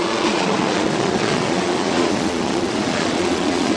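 A pack of wingless USAC sprint cars, methanol-burning V8s, running together at full throttle as the field takes the green flag. The sound is a steady, dense blend of many engines.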